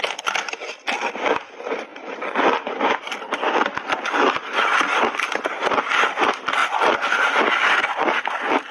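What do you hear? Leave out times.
Close-miked crunching of refrozen crushed ice being bitten and chewed.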